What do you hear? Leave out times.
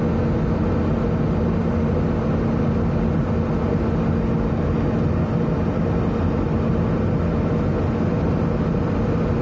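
Jet airliner cabin noise at cruise: a steady roar of engines and airflow with a constant hum.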